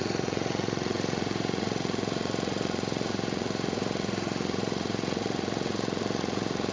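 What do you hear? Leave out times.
Honda GC160 single-cylinder four-stroke engine running steadily and evenly, with no load on its bare output shaft.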